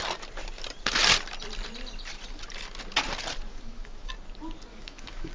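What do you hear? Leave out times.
Tableware being handled while food is served.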